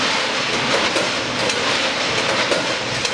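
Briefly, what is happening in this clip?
Automatic packaging line of a 14-head combination weigher and vertical bagging machine running: a loud, steady mechanical clatter with frequent sharp clicks and knocks.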